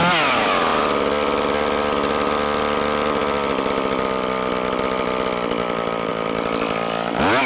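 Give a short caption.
Echo CS-2511T top-handle chainsaw's small two-stroke engine running at idle, with about six quick throttle blips that rev it up and let it fall back.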